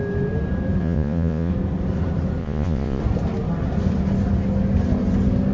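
Scania K230UB city bus's five-cylinder diesel engine and driveline, heard from inside the cabin while the bus drives along: a steady low drone with a fainter whine that shifts a little in pitch.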